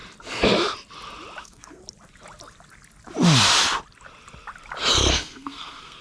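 A person's loud breathy exhalations or gasps, three of them, each starting with a short falling voiced sound.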